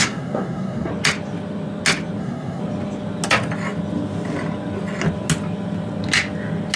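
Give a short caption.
Chef's knife chopping button mushrooms on a plastic cutting board.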